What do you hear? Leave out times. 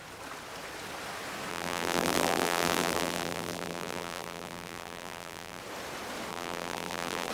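Ocean surf.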